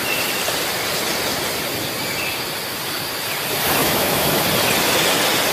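Sea surf breaking and washing up a sandy beach, a steady rushing wash that swells louder about three and a half seconds in as a wave comes in.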